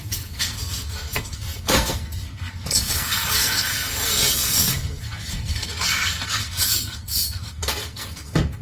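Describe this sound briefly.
Dishes being washed by hand at a sink: scattered clinks and knocks of dishware.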